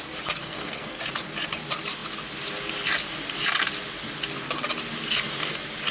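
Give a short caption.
Small metal tools and a steel knife blade handled on a surface plate while marking out lines: irregular light clicks, clinks and scrapes.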